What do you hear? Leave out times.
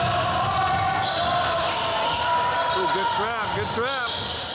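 Basketball dribbled and bouncing on a hardwood gym floor during live play, amid voices of players and spectators in a large echoing gym.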